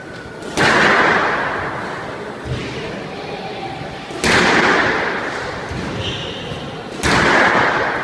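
Three hard cracks of a squash ball being hit, each ringing on in the echo of the walled court as it dies away.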